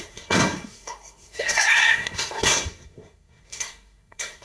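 A child's brief high-pitched squealing vocal sound, with a sharp thump a moment later and a few faint knocks from handling.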